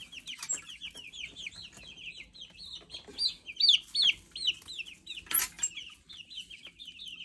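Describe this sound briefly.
A brood of week-old meat chicks peeping without a break, many short falling cheeps overlapping.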